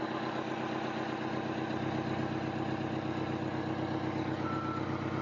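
1993 Titan fire truck's big diesel engine running loud and close, cutting in suddenly about a third of half a second in with a fast, even throb. Two short high beeps sound near the end.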